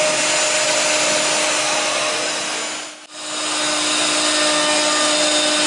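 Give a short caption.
Router spindle of a CAMaster Stinger CNC machine running steadily with a whine as a half-inch two-flute end mill cuts into wood.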